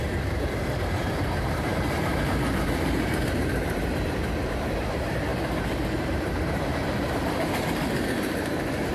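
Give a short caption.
A CSX freight train with two GE Evolution-series diesel locomotives.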